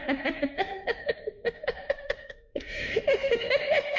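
A woman laughing in quick repeated pulses, in two bouts with a short pause about two and a half seconds in.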